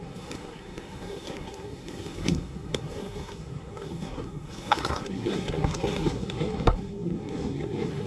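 Footsteps and rustling through tall grass and dry reed stems, with scattered sharp cracks of snapping stems and twigs, the loudest near the end.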